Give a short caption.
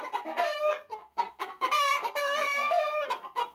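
A flock of hens clucking loudly in a dense chorus of short, repeated calls that overlap with hardly a pause, with a rooster crowing among them.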